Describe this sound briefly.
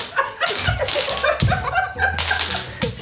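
Small upright blocks clattering onto a wooden floor as a dog walks through them and knocks them over, a scatter of sharp clicks, with a woman laughing.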